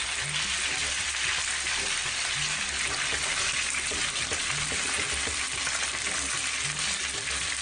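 Pieces of lionfish frying in hot oil in a nonstick frying pan: a steady, dense sizzle, with a spatula now and then stirring the pieces as they are fried until crispy.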